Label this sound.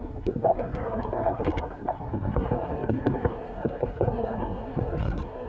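boat motor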